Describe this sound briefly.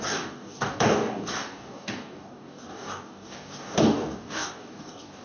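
Nunchaku striking a freestanding rubber torso training dummy over and over.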